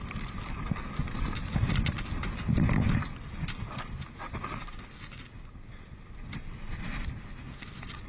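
Mountain bike rolling fast over a dirt forest trail: tyres running on dirt with the bike rattling and knocking over bumps, and a loud burst of noise about three seconds in.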